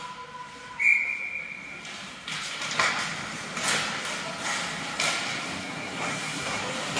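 Referee's whistle blown once about half a second in, a single steady high tone that fades away over a second or so, followed by several sharp knocks and clacks.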